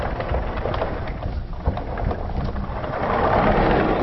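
Dry-erase marker scratching and squeaking on a whiteboard in uneven writing strokes, with a few light taps.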